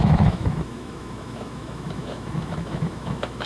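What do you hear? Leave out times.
Clear plastic blister packaging being handled.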